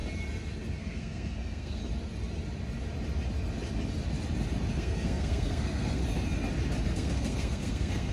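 Freight train boxcars and tank cars rolling past: a steady rumble of steel wheels on rail, growing somewhat louder about halfway through.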